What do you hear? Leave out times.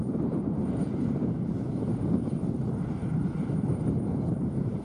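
Yenisei 1200-1 combine harvester's engine and threshing machinery running steadily under load while it harvests barley. The sound is a loud, even mechanical drone.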